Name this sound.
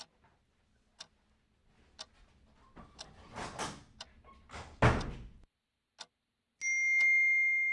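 clock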